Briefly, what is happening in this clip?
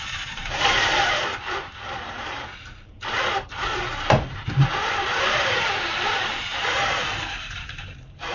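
DC motors of a 3D-printed robot arm whirring in bursts as the arm follows a hand-turned potentiometer, with a whine that rises and falls in pitch as the motors speed up and slow down. The motors stop and start several times, and a thin, steady, very high-pitched tone runs through much of it.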